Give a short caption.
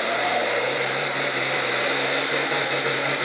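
Farm-stock pulling tractor's diesel engine running hard under full load as it pulls the weight-transfer sled.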